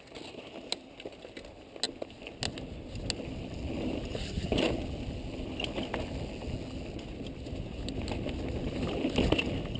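Mountain bike riding down a dirt singletrack: a rough rush of wind on the microphone and tyres on the trail, with scattered clicks and knocks from the bike. It gets louder from about two and a half seconds in as speed builds.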